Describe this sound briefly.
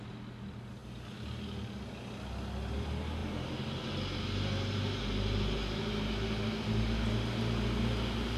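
A vintage car's engine running with a low, steady rumble that grows gradually louder.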